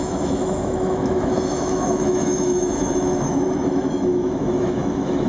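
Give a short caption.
Freight train rolling through a grade crossing.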